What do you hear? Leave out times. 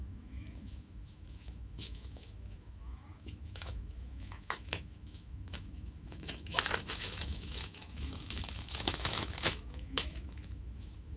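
Packaging being handled, crinkling and tearing, with scattered sharp clicks and taps.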